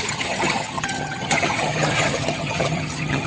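Freshly stocked bawal (freshwater pacu) splashing at the surface of a fishing pond, with a couple of sharper slaps of fish hitting the water about a second and a half and three and a half seconds in.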